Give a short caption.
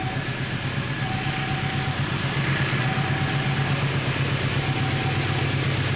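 KAI CC 206 diesel-electric locomotive running under power as it passes, a steady deep engine drone.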